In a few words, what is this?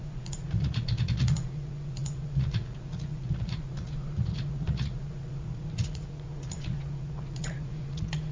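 computer keyboard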